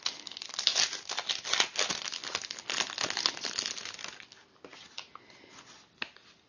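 Crinkling and tearing of a clear plastic packet being handled and opened by hand, dense for about five seconds, then dying down to a few faint rustles.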